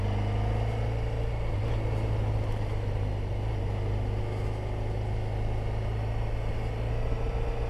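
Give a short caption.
Motorcycle engine running at road speed with wind noise on the microphone, a steady low rumble whose pitch dips and rises a little as the throttle changes.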